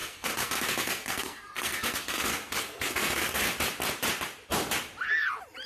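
A string of firecrackers going off in a rapid, irregular run of loud bangs that stops about five seconds in.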